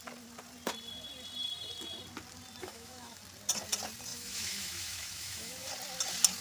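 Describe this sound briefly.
A metal spatula stirs and scrapes sliced onions and ground spices around a kadhai, clicking against the pan, while the oil sizzles.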